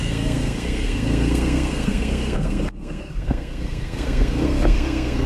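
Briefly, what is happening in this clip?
Off-road dirt bike engine running as it is ridden over a rough trail, its note rising and falling with the throttle.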